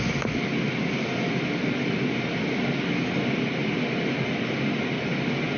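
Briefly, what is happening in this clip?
Automatic tunnel car wash heard from inside the car: a steady rush of spray and machinery.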